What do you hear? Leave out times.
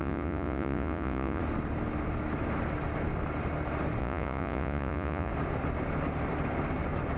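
Motorcycle engine running steadily while riding, under a constant rush of wind and road noise.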